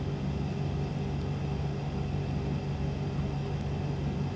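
Steady low hum with an even hiss: background room noise, such as a fan or mains hum, picked up by the recording microphone.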